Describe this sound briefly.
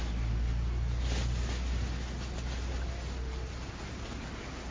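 Rustling of a jacket and plastic bag as a man crouches and works close to the microphone, a few louder rustles standing out over a steady low rumble.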